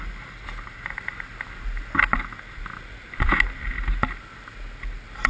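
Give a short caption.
Gloved hands digging and scraping deep snow away from a stuck snowmobile: irregular crunching and scooping, broken by sharp knocks and thumps of hands and body against the sled.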